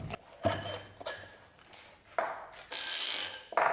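Heavy cast-iron parts of an old bench vise being taken apart on a wooden workbench: a run of separate metal clunks and knocks as the movable jaw is slid out of the body, the loudest at the start. About three seconds in comes a longer scrape with a high metallic ring.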